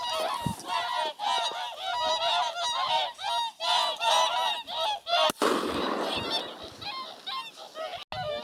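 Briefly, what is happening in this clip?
A large flock of big white waterfowl calling in flight.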